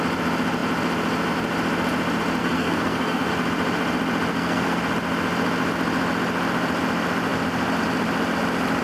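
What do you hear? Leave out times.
Dodge Ram's 5.9-litre Cummins turbo-diesel heard from inside the cab while cruising on light throttle, about a pound and a half of boost: a steady, unchanging engine drone mixed with road noise.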